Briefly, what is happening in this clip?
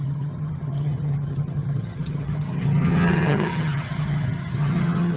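Polaris RZR 1000 side-by-side's twin-cylinder engine running as it drives on dirt, revving up and back down several times.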